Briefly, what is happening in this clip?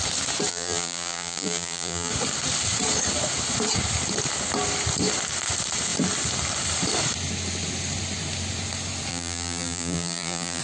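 Chopped onions and green chillies sizzling in hot oil in a kadai, with a spatula scraping and clinking against the pan as they are stirred.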